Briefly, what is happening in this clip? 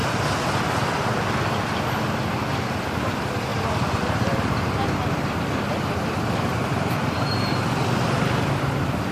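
Steady traffic noise: vehicle engines running and tyres moving through shallow floodwater on a street.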